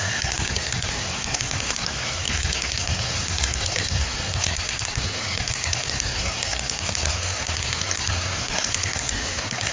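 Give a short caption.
HO-gauge model train running past close by, its metal wheels clicking in quick clusters over the rail joints, over a low steady hum.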